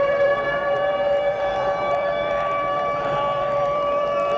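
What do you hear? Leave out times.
Air-raid siren played over a concert PA as the band's walk-on intro.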